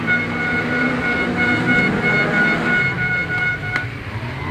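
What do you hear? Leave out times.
Race car engines on a dirt circuit, several cars revving hard and shifting gear, their pitch climbing and dropping again and again.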